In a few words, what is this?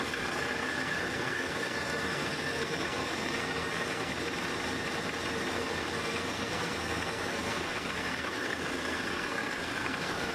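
lathe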